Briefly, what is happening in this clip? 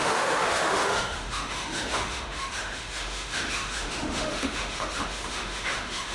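Steel trowel scraping tile adhesive across a rendered wall in repeated strokes.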